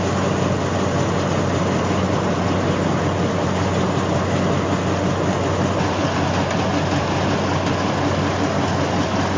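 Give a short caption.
Feed grinder-mixer running steadily with only its mixer engaged, a constant mechanical drone, while crushed oyster shell is poured slowly into its hopper.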